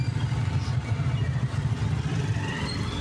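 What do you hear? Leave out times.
Motorcycle engine of a tricycle (a motorcycle with a sidecar) running as it rides along, a steady low drone.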